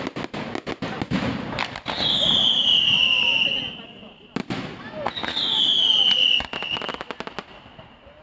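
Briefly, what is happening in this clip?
Fireworks display going off: dense crackling and bangs throughout.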